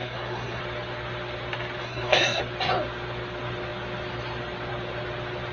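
A person gives two short throat-clearing coughs about half a second apart, over a steady low hum.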